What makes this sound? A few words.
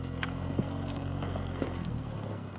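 diesel engine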